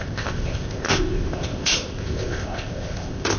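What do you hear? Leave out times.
Trading cards being handled in clear plastic sleeves and card holders: about six sharp plastic clicks and snaps at irregular intervals.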